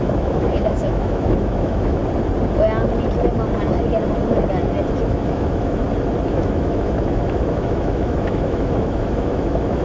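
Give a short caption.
Steady road and engine noise inside the cabin of a moving van.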